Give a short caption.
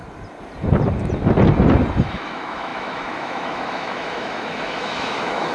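A Class 150 Sprinter diesel multiple unit approaches and passes.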